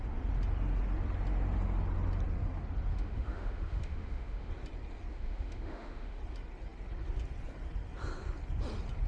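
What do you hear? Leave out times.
Wind rushing over an action camera's microphone while cycling, a steady low rumble with road and tyre noise underneath.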